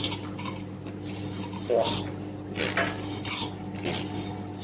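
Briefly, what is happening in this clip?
Kitchen utensils and dishes clinking and clattering as they are handled: a dozen or so sharp clinks and knocks at irregular intervals.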